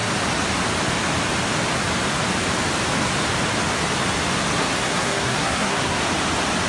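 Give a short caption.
Large multi-tiered waterfall pouring over rock ledges: a steady, dense rush of white water.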